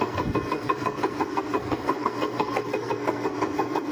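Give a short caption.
Milling machine running with a steady hum and a fast, regular pulsing as its improvised 1 mm cutter cuts a narrow groove into a metal workpiece.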